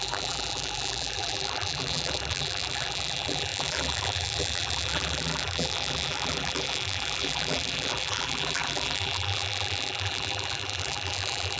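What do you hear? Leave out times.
Home-built punched card reader, made of metal construction-kit parts, running with a steady electric hum and motor buzz, overlaid by scattered small mechanical clicks and a few sharper ticks.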